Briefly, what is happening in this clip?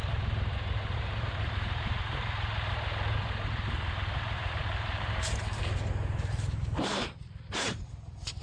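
Massey Ferguson 245 tractor engine running steadily while towing a square baler.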